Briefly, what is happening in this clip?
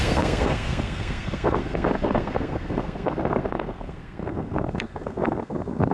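An aircraft passing and receding.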